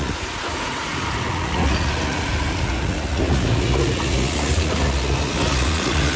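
1922 Sydney P-class tram 1497 under way, a steady low rumble of its traction motors and wheels running on the rails.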